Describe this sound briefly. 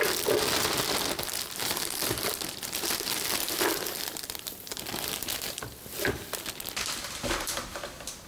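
Plastic bag crinkling as a bag of leafy greens and vegetables is emptied into a blender jar, with the leaves rustling as they are pushed down inside.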